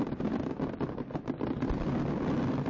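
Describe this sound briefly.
Aerial fireworks in a dense barrage: shell bursts and launches follow so closely that they merge into one continuous loud roar with no gaps.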